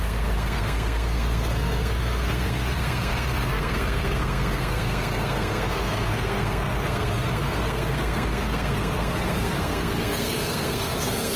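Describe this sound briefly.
Mixed street traffic: cars, minivans, motor scooters and trucks driving past, a steady rumble of engines and tyres.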